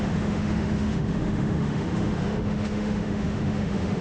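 Motorboat engine running at a steady, even speed while towing an inflatable tube, with wind noise on the microphone and water rushing past.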